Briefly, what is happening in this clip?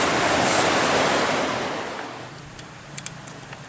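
Steady loud rush of fast-flowing river water.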